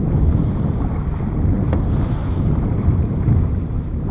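Small motorboat under way: a steady rumble of motor and hull running through choppy water, with wind buffeting the microphone.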